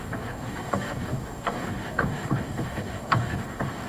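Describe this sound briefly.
Outer tie rod end being turned by hand onto the threaded inner tie rod.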